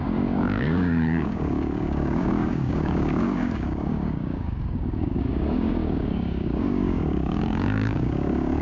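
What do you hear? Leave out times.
Enduro dirt bike engine running under load, heard from on board the bike, its pitch rising and falling as the throttle is worked.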